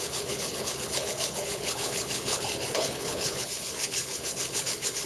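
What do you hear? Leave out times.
Stainless steel wire brush scrubbed quickly back and forth over the aluminum of a snowmobile chaincase cover, a steady run of scraping strokes. This is the cleaning of the aluminum before TIG welding.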